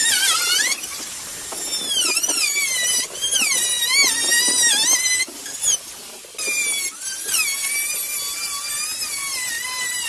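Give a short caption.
Table saw running and cutting a hardwood board in several passes, broken by short gaps.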